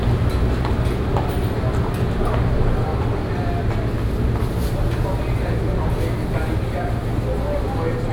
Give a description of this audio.
End Time for business, Traffic Sound, Walking through the market